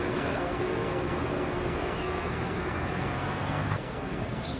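Road traffic with a motor vehicle's engine running close by; the sound drops suddenly about four seconds in.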